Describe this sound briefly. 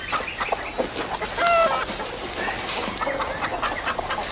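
Domestic chickens clucking: a scatter of short calls from several birds.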